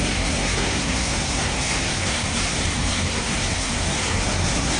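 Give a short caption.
Kamdhenu hopper-model grain thresher running steadily at work: a loud, even low drone with a constant rushing noise over it from the drum and fan.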